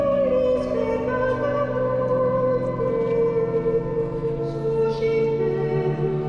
An excerpt of of the mass in the Chartres cathedral. It's a quite traditional rite, as small parts are in latin.